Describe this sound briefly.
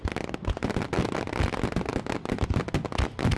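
Japanese aerial firework shells bursting in rapid succession: a dense, continuous barrage of booms with crackling in between, with no real pause.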